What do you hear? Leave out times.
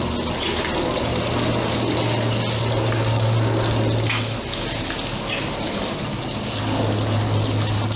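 Water from a hose pouring and splashing over a German Shepherd's wet coat and onto the ground, a steady rush.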